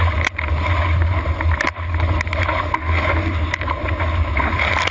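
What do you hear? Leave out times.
Wind buffeting the microphone and water rushing and splashing along the hull of a sailing catamaran under way, with a strong low rumble.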